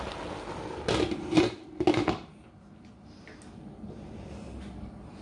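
A glass pot lid is set onto a cooking pot of simmering mustard greens, with a few sharp knocks about one and two seconds in. Under it runs the sound of the greens simmering in water, quieter once the lid is on.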